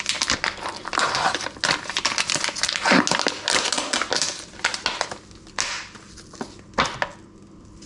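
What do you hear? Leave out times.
A plastic packet of sliced deli meat crinkling and tearing as it is pulled open.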